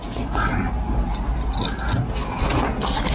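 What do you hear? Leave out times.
Light metallic clicking and jingling as a Swiss Army knife and metal zipper pulls knock together while the knife's corkscrew works a tight paracord knot loose.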